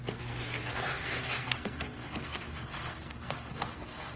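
A paper towel and a plastic-gloved hand rubbing and dabbing along a crown-molding corner, wiping wet sealant into a crack: soft rustling with small scattered clicks and crinkles, over a faint steady hum.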